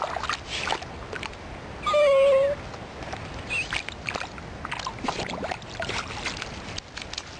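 Small dachshund splashing and paddling in shallow water, with irregular short splashes throughout. About two seconds in comes a single short, high-pitched whine from the dog, falling slightly at the end, which is the loudest sound.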